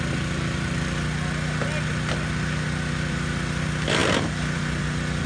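Small gasoline engine of a portable hydraulic rescue-tool power unit running steadily at a constant speed. About three and a half seconds in comes a brief loud burst of noise from the work on the car.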